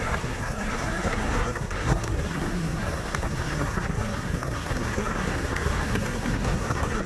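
Mountain bike riding along a dirt singletrack: a steady rush of wind on the microphone and tyre noise, with small clicks and rattles from the bike over the rough ground.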